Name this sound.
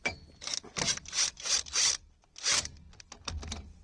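impact wrench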